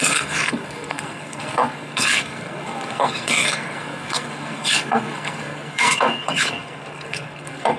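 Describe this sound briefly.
A steel spoon stirring and scraping chicken pieces and chilli paste around a steel kadai.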